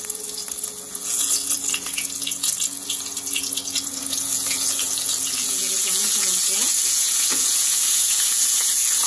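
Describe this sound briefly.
Battered chicken tenders deep-frying in hot oil.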